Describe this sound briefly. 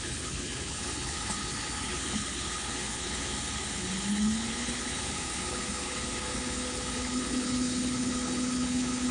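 5.5 hp Colombo router spindle on a MultiCam 3000-series CNC router.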